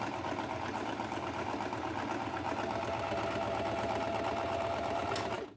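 Singer 1507 sewing machine running steadily at speed, sewing a wide zigzag stitch with its rapid, even needle rhythm, then stopping abruptly near the end.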